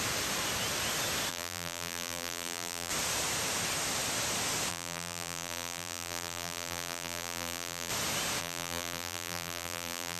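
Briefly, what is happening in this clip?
Waterfall rushing: a loud, steady, unbroken noise of falling water.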